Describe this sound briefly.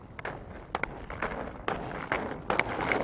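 Inline skate wheels rolling and scraping on asphalt.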